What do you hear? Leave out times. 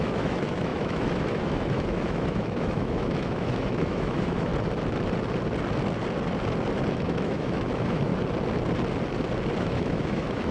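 Motorcycle riding at a steady cruising speed: engine running evenly with wind rushing over the microphone.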